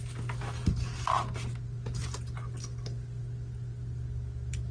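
Small clicks and light taps as a piece of costume jewelry is handled and tested to see whether its stone is glass, with a sharper knock about a second in, over a steady low hum.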